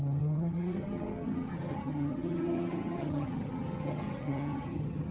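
Nissan 350Z's 3.5-litre V6, heard from inside the cabin, accelerating with rising revs. It shifts up about two and a half seconds in and pulls on at lower revs, easing off near the end.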